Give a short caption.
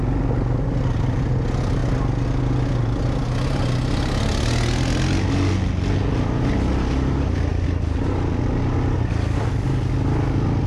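ATV engine running steadily under way on a trail, its pitch shifting a little with the throttle.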